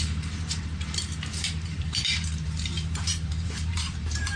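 Metal spoons clinking and scraping against plates and bowls during a meal: a string of light clicks with one sharper clink about two seconds in, over a low steady hum.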